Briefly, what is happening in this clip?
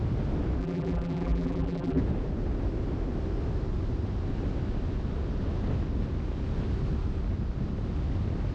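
Steady wind buffeting the microphone over the wash of open-sea waves, a continuous low rushing noise with no breaks.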